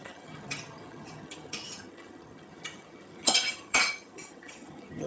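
Metal fork clinking and scraping against a dinner plate as food is picked up: a string of sharp clicks, the loudest two about half a second apart a little past the middle. A short hummed voice sound comes near the end.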